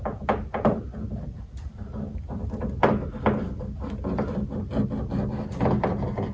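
Irregular small clicks and rubbing from squeezing a tube of 3M black weatherstrip adhesive with gloved hands and running a bead along the metal channel of a car's deck lid, over a low steady hum.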